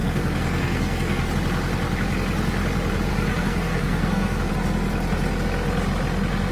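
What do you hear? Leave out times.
Farm tractor's diesel engine running steadily, heard from the tractor with its front loader raised.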